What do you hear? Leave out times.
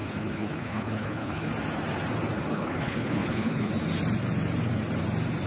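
Steady outdoor rumble of city traffic and Metro rail noise.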